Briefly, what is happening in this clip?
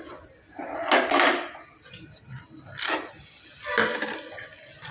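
Raisins frying in hot ghee in a small steel pan, sizzling, with a steel spoon clinking and scraping against the pan as they are stirred and scooped.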